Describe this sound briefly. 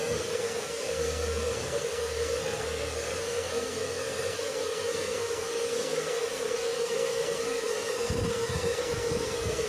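Handheld hair dryer running steadily, blowing on a Japanese Spitz's thick coat to dry it after a wash.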